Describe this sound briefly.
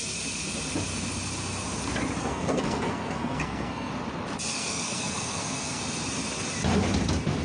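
LiAZ 5292.67 city bus running along the road, heard from inside the passenger cabin: a steady engine and road rumble.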